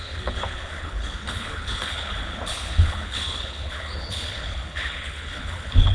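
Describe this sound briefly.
Table tennis rally: a ping-pong ball clicking off bats and the table in scattered short pops.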